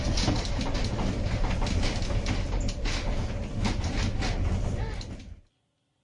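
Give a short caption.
Snaefell Mountain Railway electric tram running along its track, heard from on board: wheels rattling over the rails with many rapid clicks and a faint steady whine.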